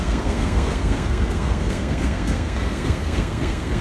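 R62A subway train running along an elevated station platform: a steady rumble of wheels on the rails, with a few clicks over rail joints.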